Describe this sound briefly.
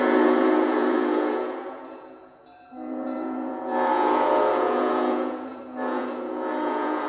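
A 1953 ex-Norfolk & Western Leslie S5T five-chime train horn with bronze bells, mounted on a pickup truck, blowing its chord in long blasts.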